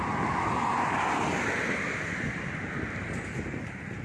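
A car driving past on the road, its tyre and engine noise swelling to a peak about a second in and then fading away, with wind rumbling on the microphone.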